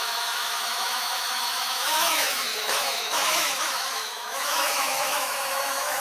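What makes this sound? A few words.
quadcopter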